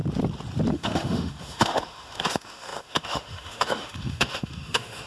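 A mattock striking and scraping hard clay soil while digging a planting hole: irregular chopping hits, about one or two a second, with dirt shifting between them.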